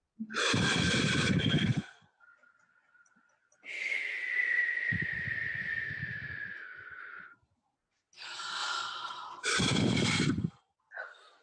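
People blowing breaths of air straight into their computer microphones, the loud blows buffeting the microphone with a low rumble. A long, softer exhale in the middle carries a faint, slowly falling whistle-like pitch, and two more blows follow close together near the end.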